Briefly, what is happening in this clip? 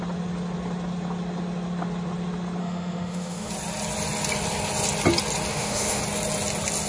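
Meat patties on a griddle and bacon in a pan sizzling and frying over a gas stove.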